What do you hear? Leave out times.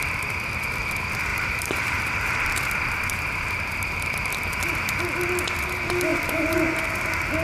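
An owl hooting in series of several low hoots.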